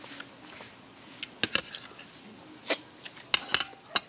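Eating sounds: about six sharp clicks and smacks, from mouths chewing and a metal spoon set down on a plate, coming in the second half.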